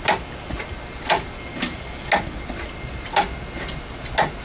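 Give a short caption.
3D-printed plastic pendulum clock ticking.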